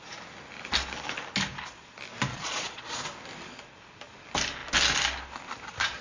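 A few light knocks and scrapes as the carbon tail boom and fuselage of a model sailplane are handled and set down on a carpeted workbench.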